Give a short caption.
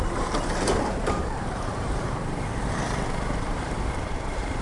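Hero Xpulse 200 4V motorcycle being ridden along a rough dirt road, heard from an on-board camera: the engine runs steadily under a dense, low rumble of wind and road noise.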